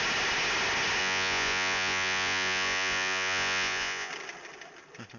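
Lathe gear train and its 2 hp Brook electric motor running loud under power, a dense whirring clatter of meshing gears. About three and a half seconds in it dies away over a couple of seconds as the drive is switched off and runs down.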